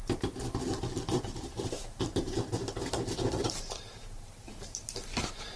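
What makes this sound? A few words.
handling noise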